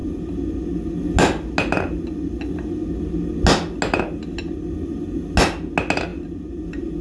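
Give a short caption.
Hand hammer striking red-hot half-by-one-inch steel bar stock laid over the anvil's edge, forging a step for box jaw tongs.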